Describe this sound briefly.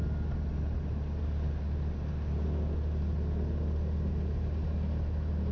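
ATV engine running steadily at cruising speed, a loud even drone, over a rushing haze of tyres on gravel.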